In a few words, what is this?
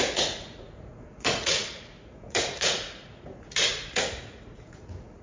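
staple gun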